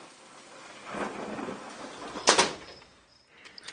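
Handling noise from an ECU circuit board being moved and laid down on a wooden workbench: a soft rustle, then one sharp clack about two and a half seconds in.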